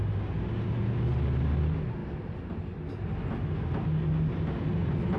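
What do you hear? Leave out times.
Loud, steady low rumble of a moving public-transport vehicle heard from inside the passenger cabin. A low hum in it rises and falls, and a few faint clicks sound now and then.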